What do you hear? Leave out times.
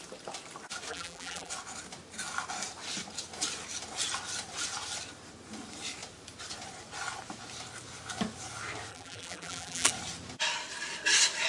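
A metal spoon stirring and scraping in a small stainless steel bowl, dissolving cornstarch in water for a thickening.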